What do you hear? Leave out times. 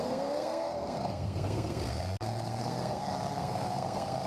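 Demolition derby pickup's engine, piped straight up through the hood, revving up and dropping back over and over as the truck lunges back and forth. A few bangs of impacts are heard along the way.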